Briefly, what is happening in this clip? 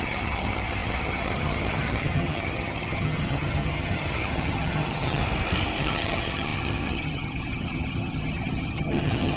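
A steady distant engine drone, with a few short low thumps.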